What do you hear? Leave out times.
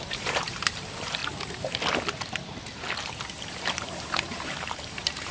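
Hands kneading and squeezing raw field-mouse meat with chili paste and sauce in a stainless steel bowl.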